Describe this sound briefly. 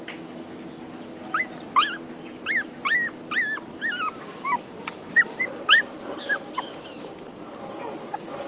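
A litter of young puppies whimpering and crying: many short, high-pitched squeals, singly and in quick runs.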